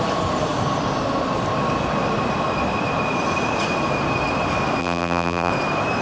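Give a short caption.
NS Sprinter Light Train electric multiple unit running, a steady rumble with a high-pitched whine.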